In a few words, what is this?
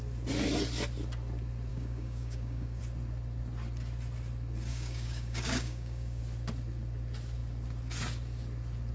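snow shovel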